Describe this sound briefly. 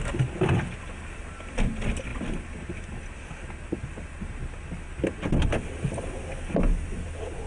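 Cab noise of a moving vehicle: a steady low engine and road hum with irregular knocks and rattles from the cab.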